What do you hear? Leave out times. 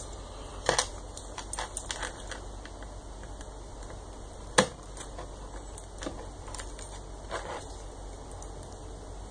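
Scattered small clicks and taps of small parts and tools being handled on a workbench, over a steady low hum.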